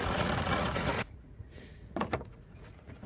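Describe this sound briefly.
A cordless drill spinning a sanding drum against the edge of a hole cut through a van's sheet-metal side, grinding it clean.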